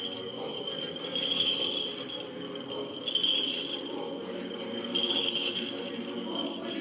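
Orthodox church choir singing a slow chant with long held notes, over the small bells of a swinging censer jingling about every two seconds.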